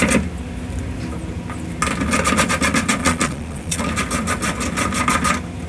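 Hand ratchet clicking rapidly in three runs as it backs off the small 8 mm nuts holding a fuel level sending unit onto the fuel pump.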